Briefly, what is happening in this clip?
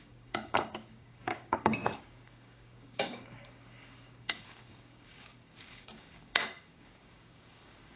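Kitchen knife chopping tomato on a wooden cutting board.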